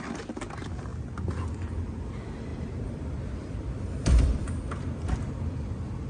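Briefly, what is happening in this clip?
Handling noise from a handheld camera being carried through a room: a steady low rumble.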